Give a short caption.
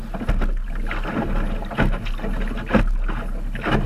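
Choppy water slapping and splashing against the hull of an Optimist sailing dinghy under way: a dense run of irregular slaps over a steady low rumble.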